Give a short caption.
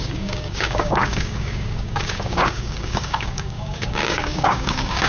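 A hardback picture book being opened and handled.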